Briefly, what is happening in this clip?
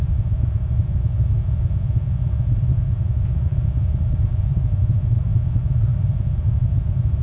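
Steady low rumble of wind buffeting an outdoor nest-camera microphone.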